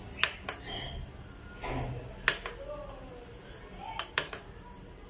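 Metal spoon stirring cake batter in a bowl and clicking against the bowl's side: three pairs of sharp ticks, roughly two seconds apart.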